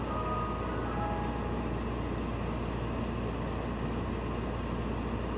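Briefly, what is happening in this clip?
Mister Softee ice cream truck standing with its engine running, a steady low rumble.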